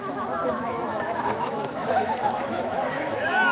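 Several people talking at once, their voices overlapping into crowd chatter.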